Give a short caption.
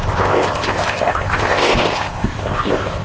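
Legs in waders wading through shallow flats water: an uneven sloshing and swishing.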